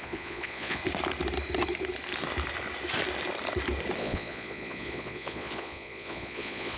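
Evening insect chorus of late-summer crickets and similar insects: a steady, high-pitched trilling drone. A couple of sharp clicks and some light rustling are heard in the first half.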